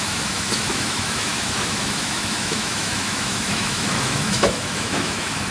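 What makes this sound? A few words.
machinery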